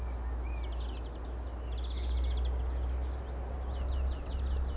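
Small birds chirping and trilling in short rapid series of high notes, over a steady low rumble and background hiss.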